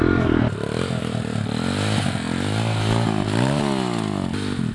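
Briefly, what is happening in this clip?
Three-wheeled pitbike's single-cylinder engine revving up and down while ridden, its pitch rising and falling several times.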